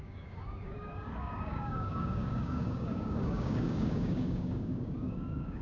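Star Trek: Operation Enterprise roller coaster train running along its steel track. Its rush swells to the loudest point about three and a half seconds in and then eases, with high wavering tones over it.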